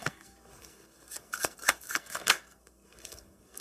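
Tarot deck being shuffled by hand: a few soft card flicks and slaps, the sharpest of them between about one and a half and two and a half seconds in.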